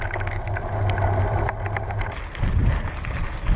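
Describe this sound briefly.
Wind buffeting a bike-mounted camera's microphone as a drop-bar bicycle rolls along a gravel road, with tyres crunching over loose stones and the bike rattling.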